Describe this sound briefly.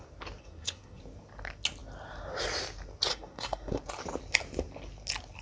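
Eating sounds of mutton biryani and curry eaten by hand: wet chewing and lip smacking in quick, irregular clicks.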